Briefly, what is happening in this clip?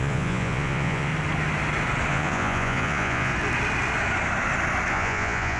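Road traffic: motor vehicles passing on a paved road.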